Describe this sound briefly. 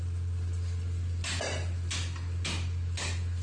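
A steady low hum, with about ten scattered knocks and clicks from kitchen handling.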